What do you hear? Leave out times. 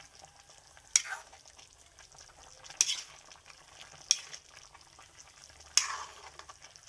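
Chicken pochero simmering in a wide metal pan, a steady bubbling hiss.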